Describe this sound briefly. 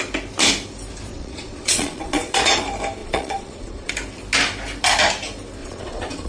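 Aluminium pressure cooker lid being turned and lifted off the pot: a series of metal clanks and knocks, some briefly ringing, as the lid and its handle strike the rim.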